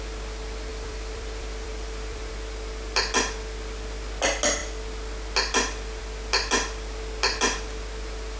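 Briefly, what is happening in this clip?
Computer mouse clicking.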